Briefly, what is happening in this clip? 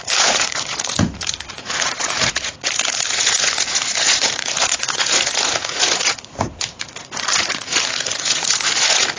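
Foil wrappers of baseball card packs crinkling and tearing as they are ripped open by hand, pack after pack.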